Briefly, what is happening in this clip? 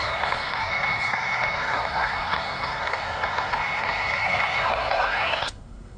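Unidentified radio signal around 65.57 MHz coming through a Uniden UBC3500XLT scanner's speaker.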